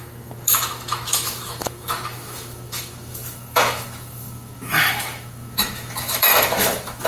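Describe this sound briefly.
Steel winding bars clinking and knocking against the winding cone of a garage door torsion spring as the spring is adjusted. The metallic clanks are scattered.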